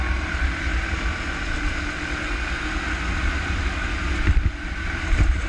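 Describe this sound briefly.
Go-kart engine heard from the driver's seat through a lap, its pitch rising and falling as the throttle opens and closes, with low thumps underneath.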